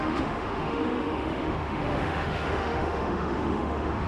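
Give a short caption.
Steady street traffic and riding noise, picked up by an action camera's microphone on a moving bicycle's handlebar.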